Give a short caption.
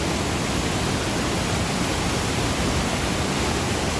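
Muddy flash floodwater pouring and churning through a rocky channel.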